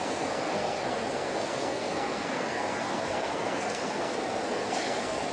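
Steady, even background noise of a large crowded hall, with no clear voice or distinct event standing out.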